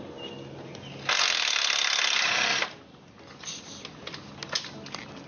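Small cordless impact wrench running in one burst of about a second and a half, loosening an 8 mm bolt on the engine's crankcase breather, followed by a few light clicks of the socket on the bolt.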